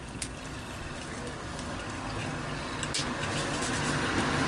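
A car approaching on the road outside, heard from inside a parked camper: its engine and tyre noise swells steadily through the second half. A single sharp click about three seconds in.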